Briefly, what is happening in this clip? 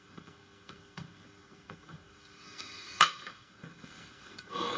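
Small plastic model-kit parts being handled and pressed together by hand.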